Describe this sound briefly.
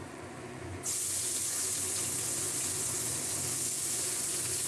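Sliced onions hitting hot oil in a non-stick kadai.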